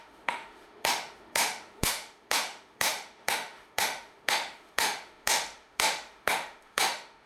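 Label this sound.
hammer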